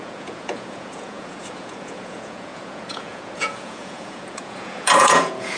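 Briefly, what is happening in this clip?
A few faint clicks and taps of hand soldering work on a circuit board.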